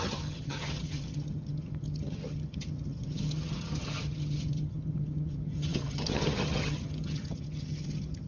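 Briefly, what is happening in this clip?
Bubble wrap crinkling and rustling in irregular flurries as bubble-wrapped box blanks are handled and lifted out of a cardboard carton.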